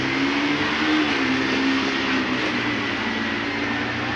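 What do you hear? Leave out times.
Motorcycle engines running and revving, their pitch rising and falling as the bikes push through deep floodwater, over a steady rushing hiss of water.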